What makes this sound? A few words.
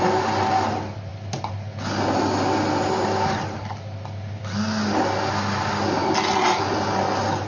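hand blender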